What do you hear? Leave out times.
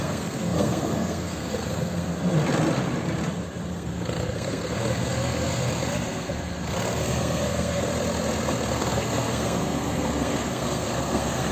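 JCB backhoe loader's diesel engine running steadily.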